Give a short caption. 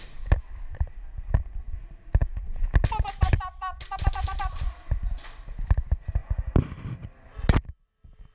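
Irregular sharp pops and knocks of an airsoft gas-pistol exchange: shots and BBs striking the arena's board walls.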